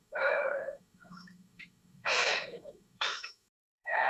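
A person breathing hard during an exercise set: about four noisy breaths, one every second or so.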